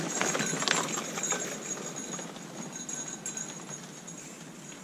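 Mountain bike rolling across a long wooden-slatted bridge: a quick run of knocks and clatter from the tyres on the boards, fading as the bike moves away.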